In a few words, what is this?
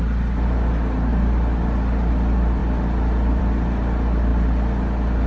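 rumble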